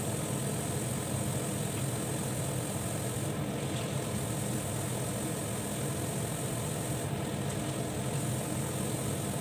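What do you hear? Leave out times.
Covered pot of vegetable curry cooking on the stove, with a steady low bubbling rumble under a glass lid.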